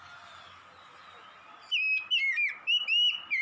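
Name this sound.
magpie-robin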